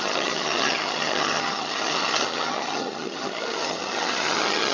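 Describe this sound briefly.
Diesel engines of a Liaz 18.33 and a DAF LF truck running and revving as the trucks manoeuvre at low speed, with a few sharp knocks along the way.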